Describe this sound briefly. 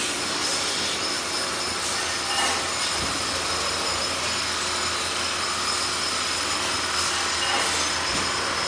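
CNC metal-spinning machine running with a sheet-metal blank spinning on its mandrel: a steady metallic hiss with a thin high whine over a low hum, and a few faint clicks.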